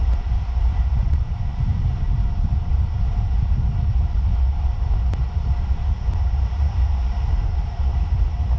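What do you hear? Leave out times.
Steady low rumble of wind buffeting an action camera's microphone on a moving road bike.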